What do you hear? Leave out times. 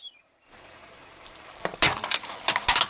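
Car tyre crushing a series of objects.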